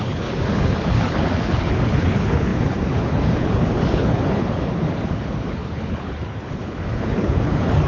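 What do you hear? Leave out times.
Rough sea surf: big waves breaking and washing over a concrete groyne.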